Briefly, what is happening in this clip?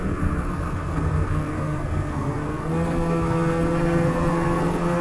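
Snowmobile engine running steadily while riding a groomed trail, its note rising and dipping slightly with the throttle over a constant low rumble.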